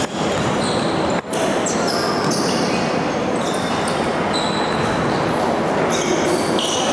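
Indoor basketball game in a large, echoing gym: sneakers squeak sharply and often on the court floor, and the ball bounces, over a steady wash of room noise.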